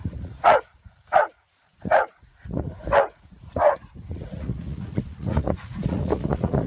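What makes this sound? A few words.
dog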